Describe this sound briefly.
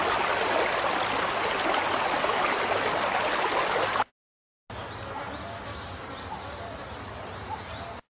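River water rushing steadily.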